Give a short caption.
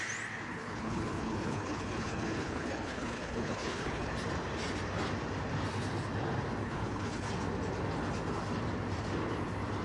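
Freight train rolling past at close range: the steel wheels of loaded flatcars rumble and clatter steadily over the rails.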